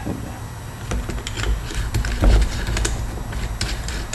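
Cordless drill's keyless chuck being turned by hand around an inserted finger drill: a faint, irregular run of small clicks and ticks.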